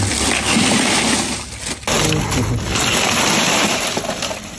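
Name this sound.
ice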